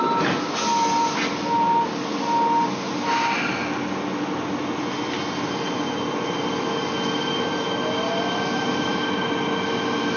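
Inside a Fukuoka City Subway 1000N-series car, a door warning beep repeats about twice a second. It stops about three seconds in with the thud of the doors closing. A faint rising whine then begins near the end as the train's motors start to pull it away.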